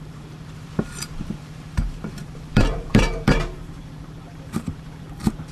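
Sharp knocks and taps on a wooden chopping board: a couple of light taps, then three loud knocks in quick succession about halfway through, and a few lighter taps near the end.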